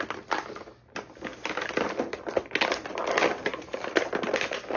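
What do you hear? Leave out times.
Clear plastic blister packaging crackling and crinkling as action figures are worked free of it.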